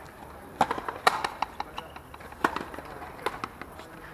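Sharp, irregular knocks and taps on a frontenis court: a quick cluster about a second in, the loudest among them, then a few single ones later.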